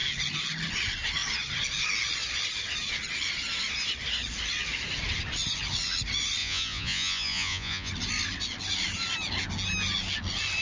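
A large flock of gulls calling together: many overlapping short, high cries with no break.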